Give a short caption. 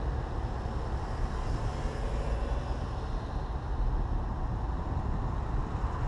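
Small classic car driving at a steady speed, heard from inside the cabin: a steady low engine and road rumble, with other traffic passing close alongside.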